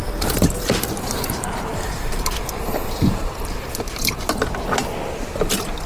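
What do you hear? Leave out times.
Irregular plastic clicks and knocks as a bait bucket's lid and latch are handled, over a steady low rumble.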